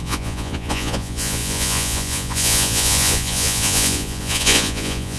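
Paper and plastic takeout packaging rustling and crinkling as it is handled, with a denser stretch of crinkling in the middle, over a low steady rumble.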